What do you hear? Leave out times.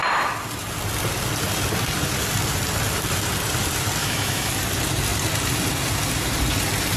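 Eggs and sliced sausage sizzling steadily in a frying pan on a gas hob.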